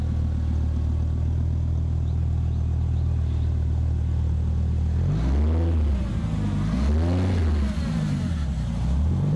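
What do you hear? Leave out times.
1993 Dodge Viper's 8.0-litre V10 through a Magnaflow exhaust, idling and blipped: three quick revs early on, a few more single revs including a longer one, a stretch of steady idle.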